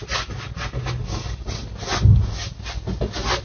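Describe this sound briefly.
Paintbrush rubbing oil paint onto the painting surface in many short, irregular scrubbing strokes.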